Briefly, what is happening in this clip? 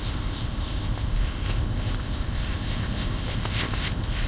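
Light clicks, taps and rubbing from handling a blending brush and an ink pad and dabbing ink onto paper.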